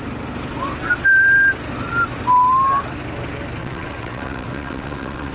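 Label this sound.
whistling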